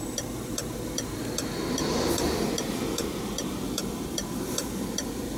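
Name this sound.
turn signal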